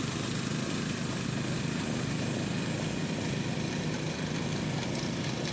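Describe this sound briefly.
Small gasoline engines of a Graco LineLazer 3900 airless paint striper and its ride-on driver unit running steadily as it drives along.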